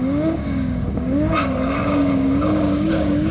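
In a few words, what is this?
car engine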